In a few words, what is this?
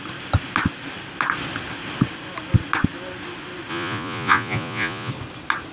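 computer keyboard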